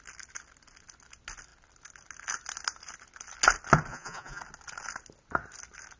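Plastic wrapping crinkling and crackling as a shrink-wrapped deck of trading cards is torn open by hand, with a couple of sharper snaps about four seconds in and another shortly before the end.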